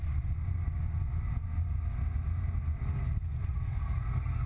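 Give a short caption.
2005 Porsche 997 Carrera 2's rear-mounted flat-six engine heard from inside the cabin on a hard track lap, over a heavy low rumble of road and tyre noise. The engine note climbs under acceleration and drops on gear changes and braking, several times over.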